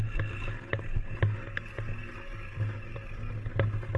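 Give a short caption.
Yamaha DT175's single-cylinder two-stroke engine running while the bike is ridden, its revs rising and falling with the throttle.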